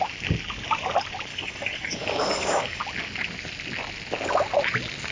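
Water splashing and dribbling in small irregular bursts as a swimmer does breaststroke close to the camera.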